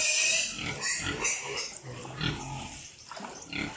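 A pig grunting in a run of short, irregular grunts, with a louder, brighter sound in the first half second.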